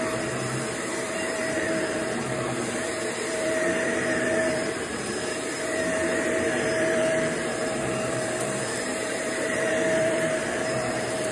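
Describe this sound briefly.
Shark vacuum cleaner running over carpet: a steady motor whine over rushing suction.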